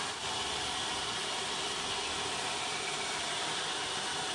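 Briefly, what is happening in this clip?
Band sawmill blade cutting lengthwise through a large trembesi log: a steady, high sawing hiss.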